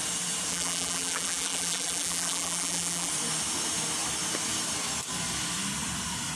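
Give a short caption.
Steady sizzling hiss of food sautéing in hot oil in a pan.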